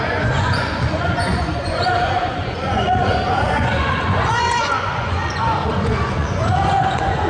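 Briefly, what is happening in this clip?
A basketball bouncing on a hardwood gym floor, with a steady background of spectators talking, echoing in a large hall.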